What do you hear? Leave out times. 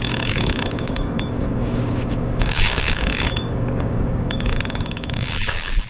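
A ratcheting mechanism clicking very fast in three bursts.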